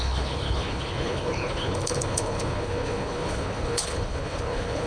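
A few sharp cracks of a dry dead branch being handled and snapped by hand: two about two seconds in and the sharpest about four seconds in.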